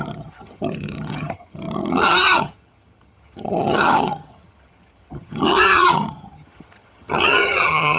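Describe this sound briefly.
Domestic cat meowing repeatedly: about six drawn-out calls, each rising and falling in pitch, with a couple of quieter, rougher ones in between.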